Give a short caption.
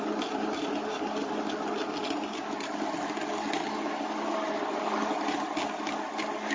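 Handheld stick blender running submerged in thick soap batter in a glass bowl, churning the mix.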